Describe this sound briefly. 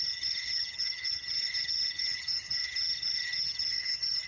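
Loud night chorus of insects.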